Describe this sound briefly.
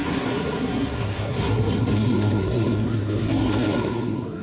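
Front-load garbage truck working: its diesel engine runs under load while the forks come down.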